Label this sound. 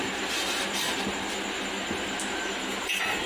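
steel kitchenware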